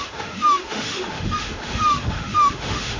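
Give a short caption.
Willys MB's L134 four-cylinder engine being turned over with its spark plugs out and first gear engaged.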